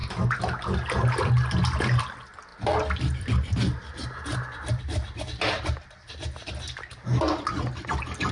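Water sloshing and splashing in a stainless steel kitchen sink as whole bass are descaled underwater with the back of a knife, with a few sharp knocks. A steady low hum runs underneath.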